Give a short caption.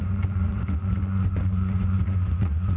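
J Hydro racing hydroplane's outboard engine running steadily at racing speed, heard close up from on board over rushing wind and water noise.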